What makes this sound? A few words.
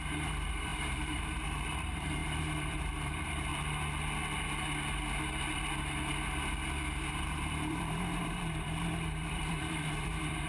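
ATV engine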